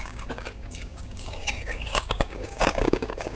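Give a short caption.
Hard, clear ice cubes being bitten and crunched between the teeth, a fast, unbroken run of sharp cracking crunches picked up close by a clip-on microphone.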